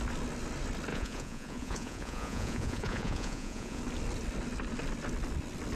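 Mountain bike rolling fast down a dirt singletrack: tyres rumbling over the dirt, with wind on the microphone and scattered sharp rattles and knocks from the bike's chain and frame over bumps.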